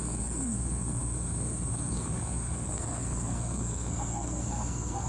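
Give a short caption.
A steady, high-pitched insect drone, slowly dropping a little in pitch, over a low steady rumble.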